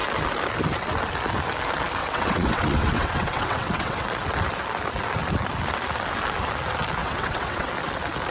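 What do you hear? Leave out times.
Heavy rain falling steadily, a dense even hiss.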